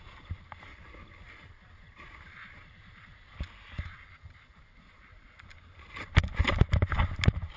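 Snowboard sliding over snow, with steady wind rushing on the helmet-camera microphone. A little over five and a half seconds in comes a cluster of loud thuds and knocks as the rider drops onto his side and comes to a stop sitting in deep powder.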